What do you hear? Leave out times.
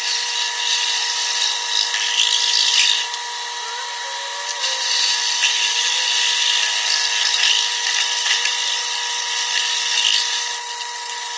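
Large twist drill spinning in a metal lathe's chuck, cutting into an aluminum disc. The bit is poorly sharpened and cuts slowly. The sound is a steady high tone with surges of cutting noise that come and go, and a few short squeals.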